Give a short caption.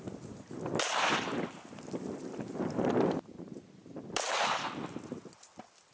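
A DMLS 3D-printed stainless steel 1911 pistol firing .45 ACP.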